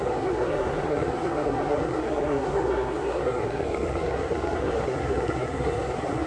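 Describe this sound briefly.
Amtrak diesel locomotive idling steadily at a standstill: a constant low engine hum with a steady droning tone above it.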